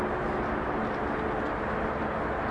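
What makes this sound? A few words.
jet engine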